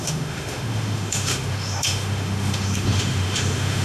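Mouth clicks and smacks from chewing sour green tamarind: a string of short sharp clicks, two of them louder about a second and a half and two seconds in, over a low steady hum.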